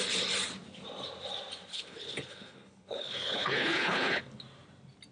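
Close-up mouth noises from eating very spicy instant noodles, coming in noisy bursts; the loudest lasts under a second, about four seconds in.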